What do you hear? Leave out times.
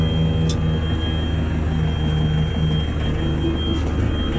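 Tractor diesel engine running just after start-up, heard from inside the cab.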